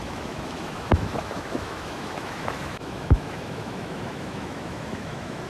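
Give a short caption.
Steady rushing of shallow white-water rapids on the Athi River, with a few sharp knocks scattered through that are louder than the water.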